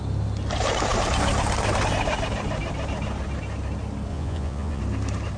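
A bird's wings flapping in a sudden fluttering burst about half a second in, fading out over the next couple of seconds, over a steady low hum.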